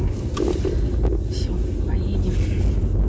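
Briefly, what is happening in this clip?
Car engine and tyre rumble heard from inside the cabin while driving, a steady low drone.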